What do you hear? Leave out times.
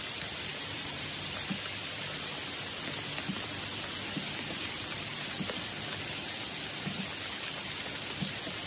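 Steady rain falling, an even hiss with scattered small drop ticks.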